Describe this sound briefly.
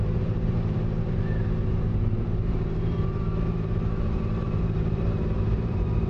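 Engines running steadily: a constant heavy drone with several steady tones that does not rise or fall.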